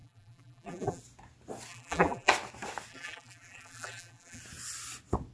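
A hardcover picture book being handled and its page turned: a run of paper rustles and soft knocks starting about a second in, with a sharp tap near the end.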